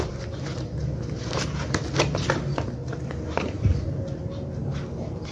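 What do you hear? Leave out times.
Glossy photobook pages in a ring binder being turned and handled: scattered soft paper rustles and light taps, over a steady low hum.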